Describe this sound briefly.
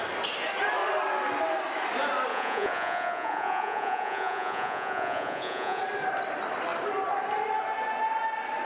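Basketball being dribbled on a hardwood gym floor, with voices of players and spectators echoing in a large gym.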